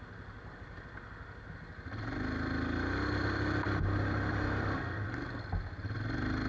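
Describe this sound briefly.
Quad (ATV) engine pulling through a deep muddy rut, revving up in four long swells between lower running. Sharp knocks and clatter from the machine jolting through the ruts come in between.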